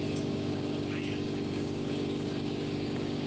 Zumbro River Bottoms - Zumbro Ultra Marathon
Sounds of Aid Station at the Zumbro Ultra Marathon. The Zumbro Ultra Marathon is a 100 mile, 50 mile, 34 mile, and 17 mile trail race held every year at the Zumbro River Bottoms Management area.
Recorded with a Zoom H5
Minnesota, United States, 9 April